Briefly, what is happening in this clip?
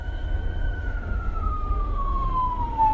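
Emergency-vehicle siren in wail mode.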